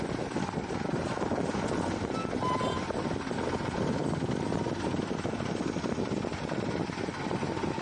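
Diesel engines of farm tractors and a JCB 3DX backhoe loader running steadily at close range, a dense, fluttering drone.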